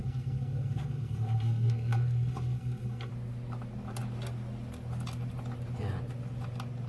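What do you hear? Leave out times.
Small clicks and knocks of a power-supply cable connector being handled and pushed into place inside a desktop computer case.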